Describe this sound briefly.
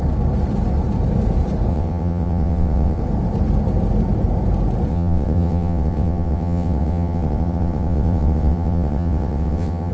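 Car driving along a paved highway, heard from inside the cabin: a steady low rumble of tyre and engine noise.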